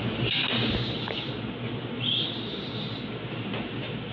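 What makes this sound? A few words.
handling noise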